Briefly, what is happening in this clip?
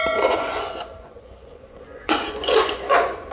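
Long metal spatula stirring and turning cooked biryani in an aluminium pot, scraping and clanking against the pot's side at irregular intervals.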